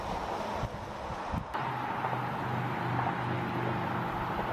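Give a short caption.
A Freightliner Cascadia tractor-trailer passing on a highway: its diesel engine runs with a steady low hum over tyre and road noise.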